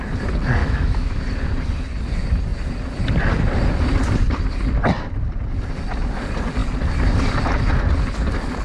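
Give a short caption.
Mountain bike rolling fast down a dry dirt singletrack: wind rushes over the camera microphone over the rattle and tyre noise of the bike.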